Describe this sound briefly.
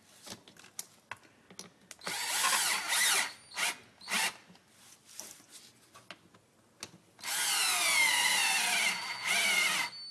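Power drill-driver driving in the bolts that hold a ducted vacuum motor's adapter bracket. It runs in several bursts.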